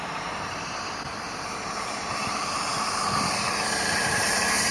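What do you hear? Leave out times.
Electric RC scale model Stinson Reliant SR-9 in flight, its Benedini sound module playing a simulated radial engine sound over the propeller and brushless motor. The sound grows steadily louder as the model comes in for a low, close pass.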